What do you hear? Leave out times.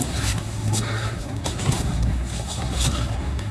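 Hands handling the plastic wiring connector and harness behind the glove box: scattered small plastic clicks and rustling, over a low rumble.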